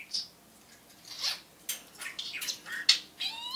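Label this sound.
budgerigar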